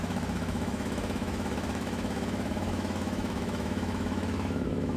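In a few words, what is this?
motorcycle engine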